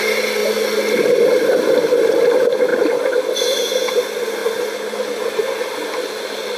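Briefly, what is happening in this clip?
Underwater ambient noise picked up by a dive camera: a steady watery rushing with faint, even hums, swelling and easing slowly.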